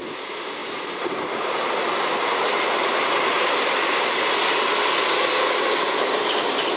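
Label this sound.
diesel locomotive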